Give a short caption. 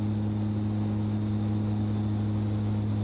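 Propeller airliner's engines droning steadily in cruise, heard from inside the cockpit: a loud, even, deep hum.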